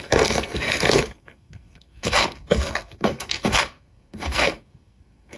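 Plastic bags crinkling and rustling as they are handled: a dense stretch of rustling, then a string of short crinkles with quiet gaps between.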